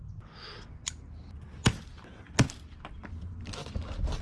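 Two sharp snaps about two-thirds of a second apart as the plastic packing straps around a cardboard shipping box are cut and spring loose, followed near the end by a rustle of handling noise.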